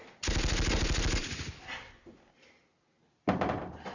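A rapid burst of gunfire like a machine gun, about a second long, dying away. Near the end comes a sudden loud thump.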